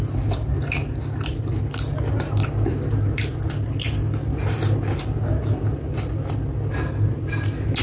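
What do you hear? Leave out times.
Close-up chewing and wet mouth sounds of a person eating pork curry and rice by hand: many small smacking clicks over a steady low hum.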